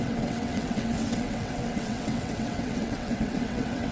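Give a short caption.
Rice and fried onions sizzling in hot oil in a frying pan as the rice is poured in and stirred with a spatula, over a steady background hum.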